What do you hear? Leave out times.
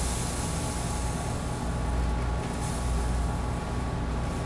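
Granulated sugar pouring from a bag into a measuring cup as a steady hiss, with a low hum underneath.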